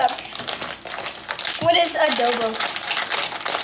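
Plastic snack wrapper crinkling as it is handled, in short crackles throughout, with a child's voice about two seconds in.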